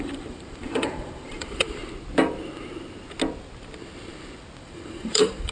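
Scattered light taps and clicks from handling a tube of silicone sealant against a galvanized steel windmill blade, with one sharper knock about five seconds in and another near the end.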